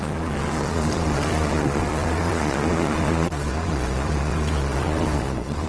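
Small boat's engine running steadily at low speed, with wind and water noise over it; the engine note fades near the end.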